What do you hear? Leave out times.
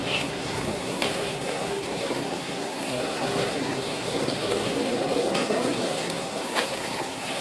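Water trickling and lapping steadily around the dock and a floating net pen, with a few light ticks.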